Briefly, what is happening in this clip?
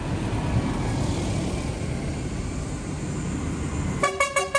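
A convoy of tractors driving past one after another, the engine rumble swelling and fading as each goes by. Horns toot over it in short bursts several times.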